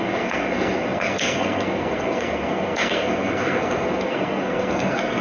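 Eating sounds: a man chewing with wet mouth smacks while a plastic spoon scoops rice from a styrofoam food box, giving a few scattered sharp clicks over a steady room hum.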